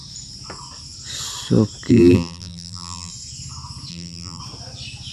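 Ballpoint pen scratching on paper as words are handwritten, in short strokes, over a steady high-pitched chirring in the background. A single spoken word comes about one and a half seconds in.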